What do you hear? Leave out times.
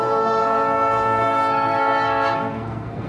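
Diesel locomotive's air horn sounding a chord of several tones: a short blast.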